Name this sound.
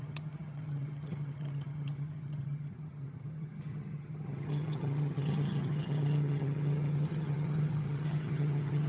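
engine drone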